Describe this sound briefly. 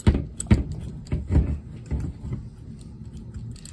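Locking pliers clicking and knocking against a disassembled Solex 28 PICT-1 carburetor body, with small metal parts clinking.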